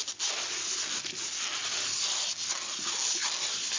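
Clear plastic wrapping rustling and crinkling steadily as it is pulled off a filament spool by hand, with a few sharper crackles.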